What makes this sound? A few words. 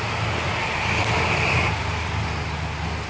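road traffic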